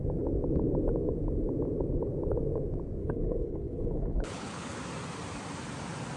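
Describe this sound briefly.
Rushing water of a small waterfall pouring into a rocky river pool.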